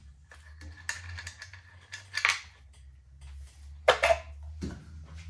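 Light metallic clinks and rattles of hand tools and small parts such as a bolt and nut being handled, the sharpest clink about four seconds in, over a steady low hum.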